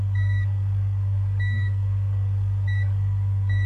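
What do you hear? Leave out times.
Multimeter continuity beeper giving about eight short, high beeps at irregular intervals.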